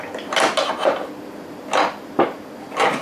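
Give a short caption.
Moulinex Companion food processor attachments knocking and clicking against their plastic storage tray as they are lifted out and handled: an irregular series of about eight sharp plastic knocks.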